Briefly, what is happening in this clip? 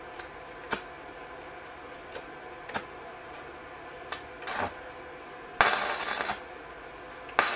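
Light metallic clicks and knocks as a steel footpeg mount is positioned on a moped frame.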